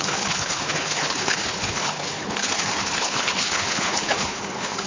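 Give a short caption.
Masses of scallop shells clattering and scraping against each other and the deck as the catch is dumped, sorted and shoveled, over a rush of water and a low steady hum of machinery.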